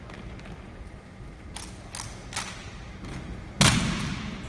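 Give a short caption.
Drill rifles being handled in a rifle drill routine.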